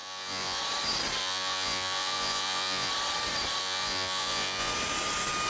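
Handheld electric angle grinder running at a steady high speed while carving into bald cypress wood: a steady motor whine over a rough grinding noise, the pitch wavering slightly as the disc bites.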